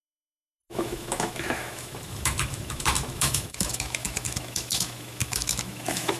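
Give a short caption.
Typing on a computer keyboard.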